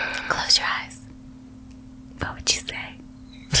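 A breathy exhale into a close microphone, then a few soft mouth clicks and short breaths, before a man starts speaking near the end. A faint steady electrical hum lies underneath.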